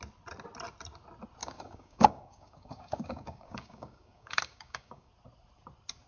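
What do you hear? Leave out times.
Hose clamp pliers and a hose clamp clicking and rattling against a plastic intake duct as the clamp is fitted.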